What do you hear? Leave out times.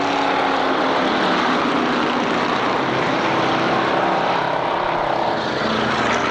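A pack of race cars running at speed around a short oval track: a steady, loud engine drone with several overlapping engine tones rising and falling as the cars lap.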